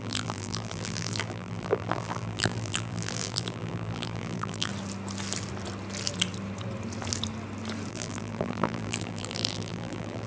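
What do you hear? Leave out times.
A person chewing mouthfuls of rice with taro-stolon and fish-roe curry, with scattered sharp mouth clicks, over a steady low hum.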